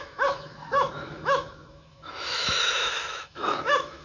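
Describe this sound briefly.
A dog barking.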